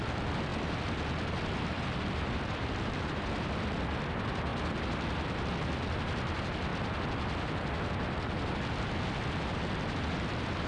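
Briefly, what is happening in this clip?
AutoGyro MTOfree gyroplane in cruising flight: a loud, unbroken rush of wind over the microphone with a steady engine drone beneath it.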